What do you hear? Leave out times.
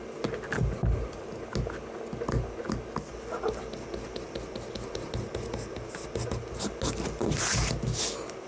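Leather-working hand tools and leather handled on a workbench: irregular clicks, taps and short scrapes, with a few sharper knocks.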